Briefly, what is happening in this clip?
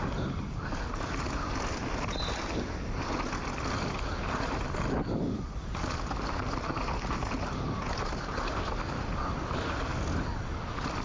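Mountain bike ridden fast down a dirt trail, heard from an action camera on the rider: a constant rush of wind on the microphone mixed with tyres running over dirt and the rattle of the bike, with a few brief lulls.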